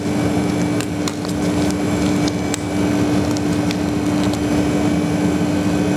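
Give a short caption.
Steady hum of professional kitchen machinery running, with one constant mid-pitched tone over a noisy drone and a few faint clicks.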